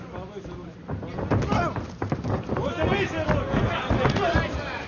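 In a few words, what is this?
shouting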